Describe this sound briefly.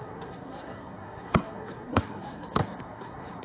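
Basketball bouncing on an asphalt driveway.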